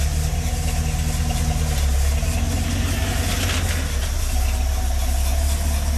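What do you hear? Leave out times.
Early Ford Bronco's engine running steadily at low revs as the truck crawls over rock.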